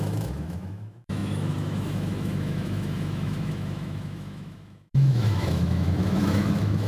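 Double-decker bus running through city traffic, heard from the upper deck: a steady low engine and road hum. It is cut into short pieces, fading out and breaking off about a second in and again about four and a half seconds in.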